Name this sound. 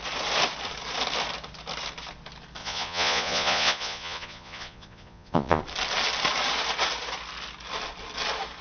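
plastic bag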